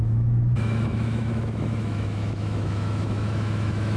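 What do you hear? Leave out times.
Porsche 911 Carrera 4S (996) flat-six engine revving, its pitch rising and falling several times.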